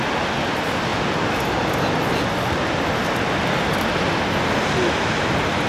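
Heavy ocean surf breaking, a steady rushing noise of whitewater and wind with no change in level.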